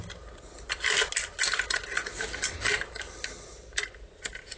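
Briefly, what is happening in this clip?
Sharp metal clicks and clinks of a garage door lock case and its profile cylinder being handled and fitted together, coming in irregular clusters with quieter gaps between.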